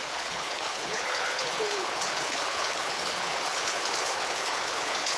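Steady rain falling, an even hiss without a break.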